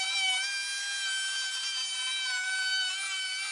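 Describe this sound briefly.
Cordless trim router with a roundover bit cutting the top edge of a wooden scaffold plank: a steady high whine whose pitch dips and wavers as the bit cuts.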